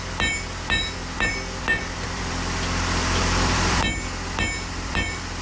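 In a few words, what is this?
hammer on anvil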